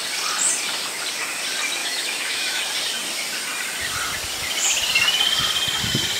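Outdoor birdsong: scattered high chirps from small birds, with one drawn-out, fast-pulsing high trill lasting about a second and a half a little past the middle.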